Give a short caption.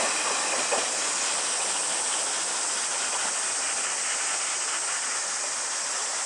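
A steam-hauled passenger train pulling away.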